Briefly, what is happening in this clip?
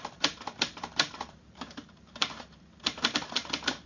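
Manual typewriter typing in bursts of keystrokes with short pauses between them. A short ringing ding.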